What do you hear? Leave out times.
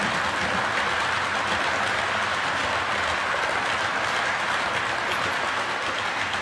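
Model train running along the layout's track.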